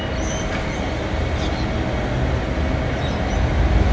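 Outdoor ambience at a railway platform: a steady low rumble that swells in the last second or so, with a faint steady hum and a few faint bird chirps.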